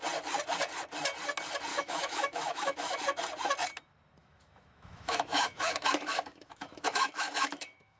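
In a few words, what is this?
hacksaw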